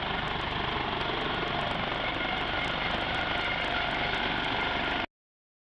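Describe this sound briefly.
Medical helicopter's engine and rotors running with a steady whine. It grows louder as the helicopter lifts off and climbs overhead.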